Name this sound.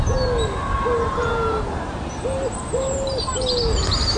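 bird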